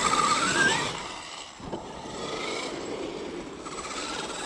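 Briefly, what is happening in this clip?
Arrma XRT RC truck's 12S brushless motor and drivetrain under throttle: a short knock.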